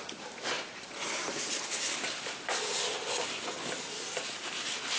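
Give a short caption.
A small hammer tapping a metal T-nut into a drilled hole in a plywood panel: a few sharp taps.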